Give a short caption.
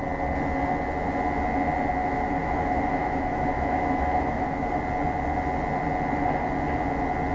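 Gas burner of a Bradford White commercial water heater running steadily at high fire: an even hum with a low rumble and a few steady tones, one of them high-pitched.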